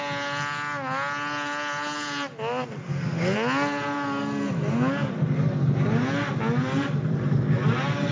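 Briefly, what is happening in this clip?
Two-stroke mountain snowmobile engine revving hard in deep powder.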